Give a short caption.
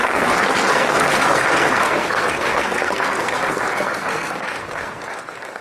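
Audience applauding.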